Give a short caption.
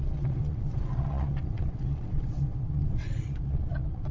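Steady low rumble of a car's engine and tyres heard from inside the cabin while it is being driven.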